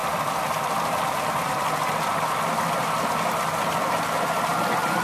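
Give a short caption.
Electric motor and CNC-machined Delrin gearbox of a 3D-printed RC snow blower driving its impeller, pumping water out of a tub through the chute.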